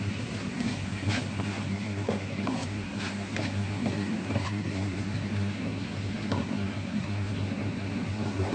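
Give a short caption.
Eggs sizzling in hot oil in a non-stick pan while they are scrambled with a spatula, which scrapes and taps against the pan now and then.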